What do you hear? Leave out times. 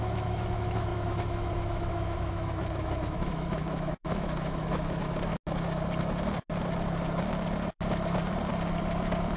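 Honda VT250F's V-twin engine running on the road.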